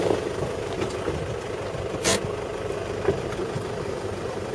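Modified off-road truck's engine idling steadily while the vehicle stands still, with a brief rush of noise about two seconds in.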